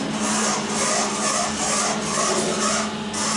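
An elevator car button pressed, giving a short high beep. Then the SMW machine-room-less traction elevator's machinery runs with a steady low hum and a whirring that swells about twice a second.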